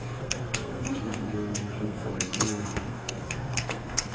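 Poker chips clicking together in irregular sharp clicks, with a quick run of them about halfway through, over a faint murmur of voices.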